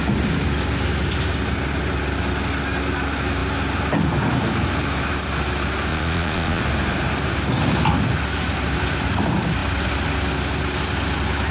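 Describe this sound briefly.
Mercedes-Benz OH 1626 coach bus's diesel engine running at low revs as the bus creeps slowly onto a ferry's steel loading ramp, a steady low rumble with a few knocks along the way.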